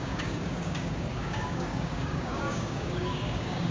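Supermarket ambience: indistinct chatter of shoppers over a steady low hum, with scattered light clicks.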